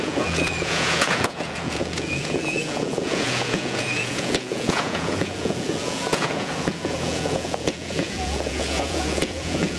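New Year's fireworks: ground fountains spraying sparks with a dense, continuous crackling, with rockets launching and sharp pops scattered through. Short whistling tones come near the start and again about three and a half seconds in.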